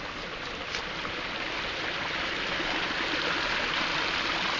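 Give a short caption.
Small stream of water running over rocks.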